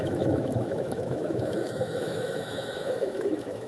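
Scuba regulator exhaust bubbles heard underwater: a diver exhaling, a long bubbling rush.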